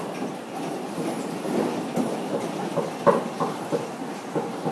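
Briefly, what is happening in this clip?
Seoul Metro 4000-series subway train running at speed across a steel truss bridge, heard from inside the car: a steady rumble broken by frequent sharp clacks of the wheels over the rails.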